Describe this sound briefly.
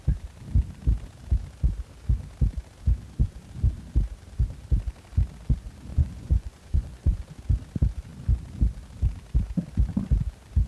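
Recorded human heartbeat, a steady rhythm of low thuds, with three heart sounds in each beat.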